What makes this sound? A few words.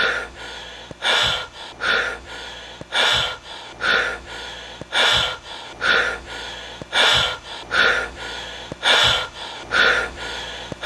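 breathing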